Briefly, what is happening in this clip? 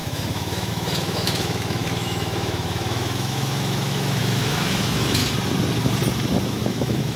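Small motorbike engine running steadily at low speed.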